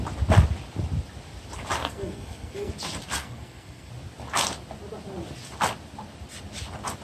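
Water flicked by hand from a bucket, splashing onto a banana leaf and the paving in a string of short separate splashes about once a second, after a few low knocks near the start.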